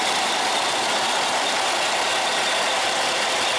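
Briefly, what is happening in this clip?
Rebuilt Cummins heavy-duty diesel engine idling steadily on its first extended run after an overhaul.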